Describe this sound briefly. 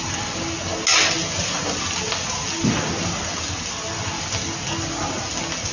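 Chopped onion, garlic and ginger sizzling in oil in a wok while a metal spoon stirs them, clicking and scraping against the pan many times.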